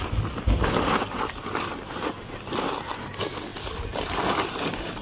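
Woven plastic sack rustling and crinkling as it is spread out and pressed down by hand, in short irregular bursts with a few soft handling thumps.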